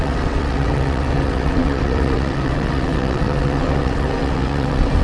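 Cog railway locomotive's diesel engine idling with a steady low hum while the train stands at a switch.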